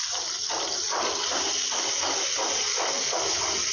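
Hot oil sizzling in a frying pan around stuffed aubergine slices, a steady hiss with frequent small crackles as the slices are being turned over.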